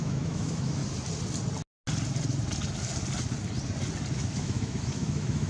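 Steady rumble of background traffic, broken by a moment of silence about one and a half seconds in.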